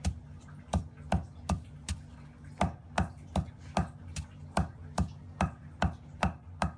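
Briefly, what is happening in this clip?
Wooden pestle pounding lemongrass paste in a heavy stone mortar.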